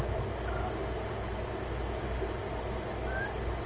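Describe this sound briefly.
Night insects chirping: a fast, steady pulsing trill with higher paired chirps that come and go, over a low steady rumble.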